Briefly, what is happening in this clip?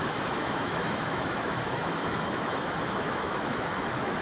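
Steady rush of a river flowing over rocks.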